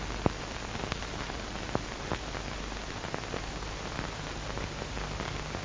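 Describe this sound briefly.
Steady hiss and crackle of the blank soundtrack of an old 1964 film, with scattered clicks and a low hum underneath.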